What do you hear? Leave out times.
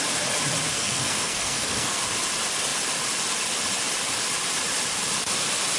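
Large horizontal band sawmill running and sawing through a big log, a steady hissing machine noise.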